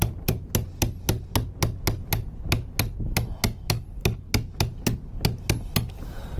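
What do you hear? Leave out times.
Hand hammer striking a hull bolt in the wooden boat's frame to work it loose.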